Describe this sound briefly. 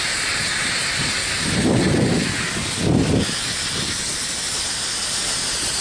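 Steam locomotive No. 40, a Baldwin 4-6-0, hissing loudly as steam jets from its open cylinder cocks while it rolls slowly.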